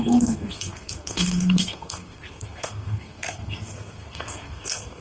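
Plastic play-dough molds and tools being handled on a tile floor: irregular small clicks and clacks of plastic.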